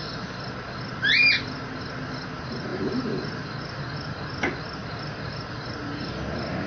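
Cockatiel giving one loud, short, rising whistled call about one and a half seconds in, over a faint, evenly repeating high chirring; a single sharp click comes near the five-second mark.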